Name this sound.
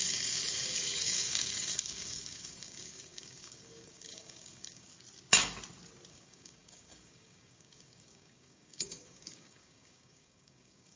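simmering pot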